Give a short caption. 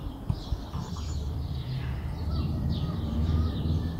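Small birds chirping and singing in quick repeated notes.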